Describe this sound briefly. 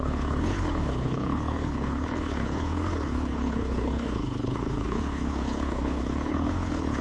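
A vehicle's engine running continuously while being driven, its revs rising and falling.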